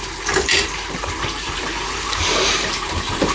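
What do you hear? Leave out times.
Kitchen work at the stove.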